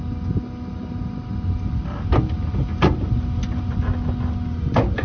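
Excavator's diesel engine and hydraulics running steadily with a level hum, the bucket working in the trench, with several sharp knocks in the second half.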